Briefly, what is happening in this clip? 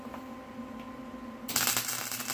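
Wire-feed welder arc welding power-ball cups onto steel C-channel brackets.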